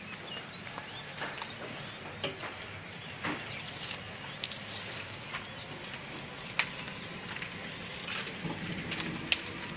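Outdoor ambience with scattered short bird chirps and a few light clicks and knocks; a faint low hum comes in near the end.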